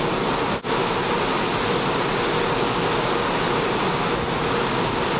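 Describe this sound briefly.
Steady loud rushing of wind and water, with a faint steady hum underneath.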